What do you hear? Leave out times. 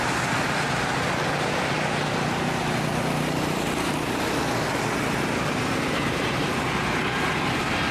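Steady rush of heavy rain mixed with the rumble of jet airliner engines from planes landing in the downpour.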